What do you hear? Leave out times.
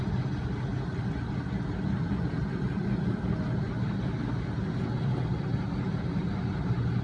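Homemade magnet-motor rig running: a small 12 V electric motor turning a shaft of spinning magnet rotors coupled to a 5 kg flywheel, giving a steady low hum that wavers slightly in pitch.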